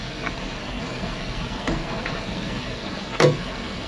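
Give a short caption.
A plastic ladle stirring thick cooked mung beans in a stainless steel pot, knocking against the pot a few times in short, light clicks over a faint steady hiss.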